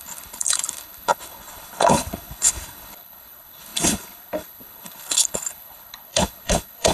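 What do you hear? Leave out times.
A thin wooden board being split lengthwise with a knife.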